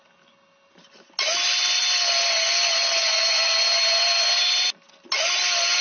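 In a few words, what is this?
table saw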